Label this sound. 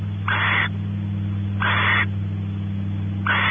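barn owl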